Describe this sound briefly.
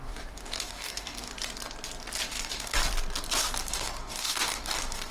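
Foil wrapper of a Bowman Draft Jumbo baseball card pack crinkling and tearing as it is ripped open by hand.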